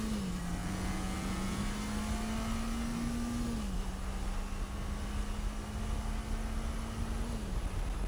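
1980 Yamaha XS1100 Special's air-cooled inline-four engine pulling under a gentle roll-on while riding, its note climbing slowly and dropping sharply three times as the rider shifts up. Heavy wind rumble on the handlebar-mounted camera's microphone.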